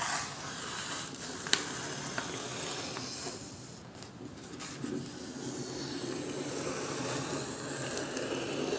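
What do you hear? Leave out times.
Parchment sheets rustling as they are handled and folded.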